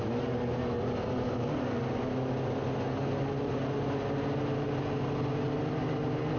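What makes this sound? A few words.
dirt bike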